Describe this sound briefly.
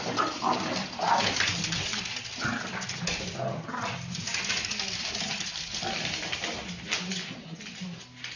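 Shih Tzu growling in play, a low rumble that goes on almost without a break.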